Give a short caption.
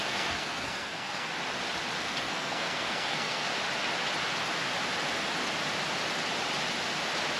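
Heavy rain pouring down in a storm: a steady, dense hiss of downpour that holds at the same level throughout.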